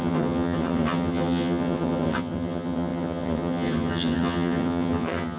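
Scattered light clicks and taps of hands handling a laptop's plastic case at the hard-drive bay, with one sharper click near the end, over a steady low hum.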